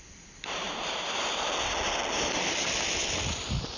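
Weco Flitze Feuerstein ground fountain firework: a thin high fizz from the fuse, then about half a second in the fountain starts spraying sparks with a loud rushing hiss that swells and then fades. It burns through quickly, which the owner regrets.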